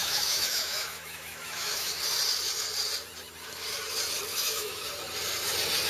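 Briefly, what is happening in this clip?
Electric motors and gearboxes of radio-controlled scale trucks whining, the pitch wobbling up and down with the throttle, over a steady hiss of water splashing as they drive through a muddy puddle.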